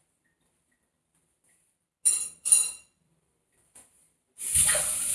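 Two quick metallic clinks, a spoon knocking against a steel vessel with a short ringing tone, then a stretch of hissing noise near the end.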